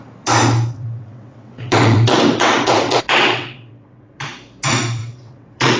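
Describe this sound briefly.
Hammer striking a steel pin punch to drive the pivot rivet out of a pair of rusty pincers, each blow giving a ringing metallic clang.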